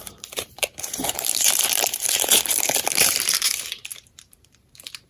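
Foil wrapper of a Topps baseball-card jumbo pack crinkling and tearing as it is ripped open. The crackling starts about half a second in, lasts about three seconds and stops.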